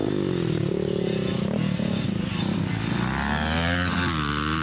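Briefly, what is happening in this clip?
Dirt bike engine running and revving on a rough trail, its pitch rising and falling as the throttle is opened and closed, with clatter from the bike over the ground.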